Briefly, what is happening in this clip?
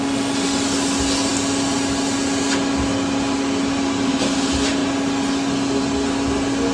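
Vacuum cleaner running with a steady hum while its nozzle sucks dirt off the parts of a disassembled fan motor.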